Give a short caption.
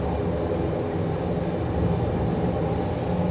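Elevator car travelling down, a steady running hum from the hoist machinery with a few faint ticks scattered through it.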